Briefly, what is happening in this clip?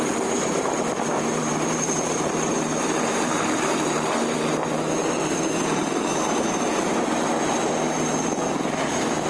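Eurocopter Tiger attack helicopter flying low, its twin MTR390 turboshaft engines and four-blade rotor running loud and steady, with a constant high-pitched whine over the rotor noise.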